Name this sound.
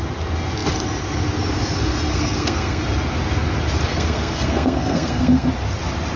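traffic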